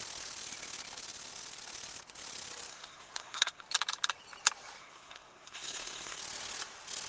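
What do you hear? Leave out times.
A strip of sandpaper is pulled back and forth around the neck of a steel claw hammer head, rasping in quick, even strokes.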